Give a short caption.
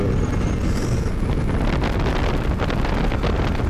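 Heavy wind buffeting on an action camera's microphone while riding a motorcycle at road speed, with the Kawasaki Ninja RR 150's two-stroke single-cylinder engine running underneath.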